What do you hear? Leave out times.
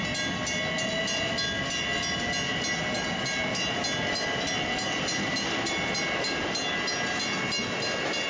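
Two Western-Cape/WCH mechanical crossing bells striking rapidly and evenly over the rumble and wheel noise of an LIRR M7 electric train passing the crossing.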